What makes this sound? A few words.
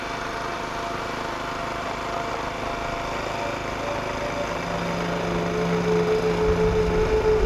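snowblower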